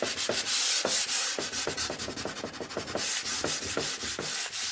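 150-grit sandpaper rubbed in quick strokes along the kick zone of a cross-country ski's base, a rasping scratch several times a second. It is roughening the base to a dull texture so the klister binder will bond.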